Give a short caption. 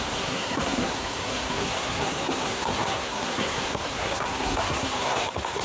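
Steady hiss of water, like rain or running water, with scattered drop-like ticks.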